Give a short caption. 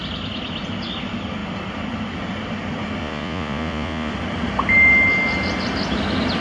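EP08 electric locomotive approaching with a passenger train, its running noise growing steadily louder.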